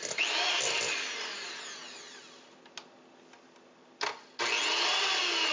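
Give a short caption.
Electric hand mixer whipping cream cheese in a metal bowl. It starts and stops in short bursts that wind down, acting up in the thick icing.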